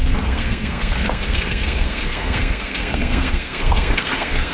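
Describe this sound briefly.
Moving car with wind buffeting the microphone: an uneven low rumble under a steady hiss of road and air noise.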